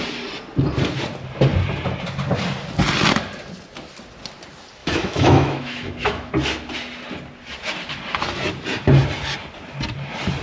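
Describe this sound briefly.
Irregular knocks, bumps and scraping of a heavy sheet of ¾-inch plywood being handled on a scaffold and slid into place against the upper wall framing.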